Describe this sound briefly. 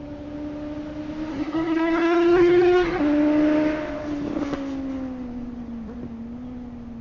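A 2020 Suzuki GSX-S750Z's inline-four engine, breathing through a Yoshimura AT2 slip-on exhaust, accelerating past with rising pitch and loudness.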